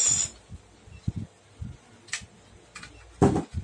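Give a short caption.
Metal tools and parts of a child's balance bike clinking and knocking as the saddle is fitted and its clamp worked with a wrench.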